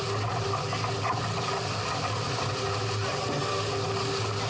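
Steady loud rushing noise of a catamaran under way, with a steady low hum underneath.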